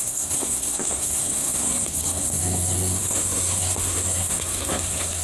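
Water sizzling and crackling as it boils off a red-hot boron steel padlock hasp, with a few sharp pops, the loudest about three and a half seconds in. Under it runs the steady low hum of the high-current transformer driving the current through the lock.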